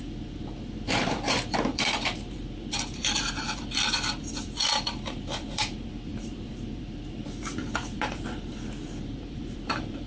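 Plastic model-kit jet-engine parts being handled: hard plastic pieces click, rub and tap against each other and on a cutting mat, in scattered bursts. The sharpest click comes about five seconds in.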